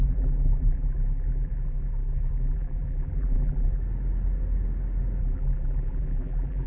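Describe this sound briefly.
Steady low road and engine rumble of a car driving at about 27 mph, heard inside the cabin.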